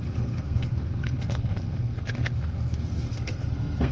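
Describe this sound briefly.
Scattered light clicks and taps of trading cards being handled and pushed into rigid plastic top loaders, over a steady low hum.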